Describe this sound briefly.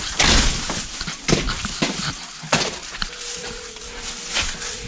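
Rustling of a handheld camera and footsteps, with scattered knocks and clicks as a person walks in through a house door.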